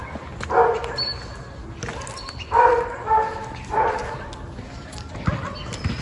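A dog barking four times, a short bark about half a second in, then three more at intervals of under a second around the middle.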